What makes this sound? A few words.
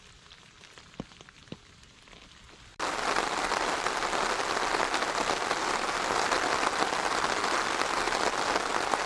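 rain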